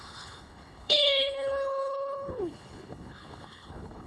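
A man's voice doing an engine impression of a Ferrari V10: one long, steady high note held for about a second and a half, then dropping away in pitch.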